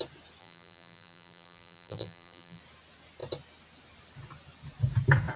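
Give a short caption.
Computer mouse clicks with some keyboard keystrokes.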